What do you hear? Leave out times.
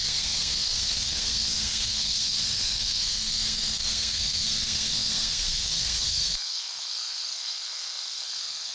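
Steady high-pitched chorus of cicadas.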